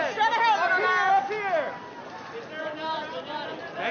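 Overlapping shouted voices of press photographers calling out to a subject, loud for about the first two seconds, then fainter voices and chatter.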